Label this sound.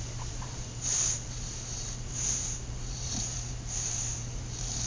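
dog snoring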